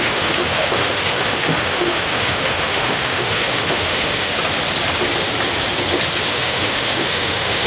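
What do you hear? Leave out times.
Heavy rain pouring down steadily as an even, dense hiss.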